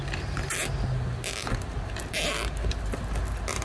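A plastic zip tie being pulled through its ratchet lock in four short, scratchy pulls as it is fastened around a wire wreath frame.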